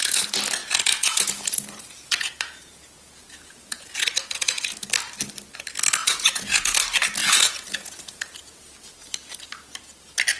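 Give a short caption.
Utility-knife blade shaving slivers off a bar of dry, brittle soap, in repeated strokes that each give a crisp, crunchy scrape, with short pauses between.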